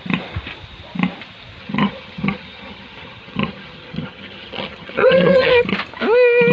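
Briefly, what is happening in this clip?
Breeding sows grunting.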